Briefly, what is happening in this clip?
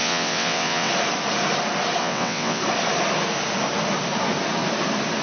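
Pressure washer lance spraying a jet of water onto a car's wheel and tyre, rinsing the soap off.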